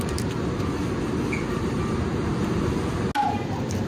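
A clear plastic deli cup knocks once with a sharp click as it is taken from the shelf, over a steady low background hum.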